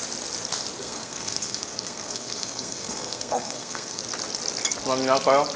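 Grilled beef and pork intestines (gopchang, daechang) sizzling on a tabletop grill plate, a steady high hiss with scattered crackling pops of rendering fat.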